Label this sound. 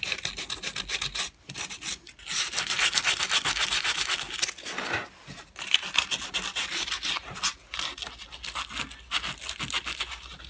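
carving tool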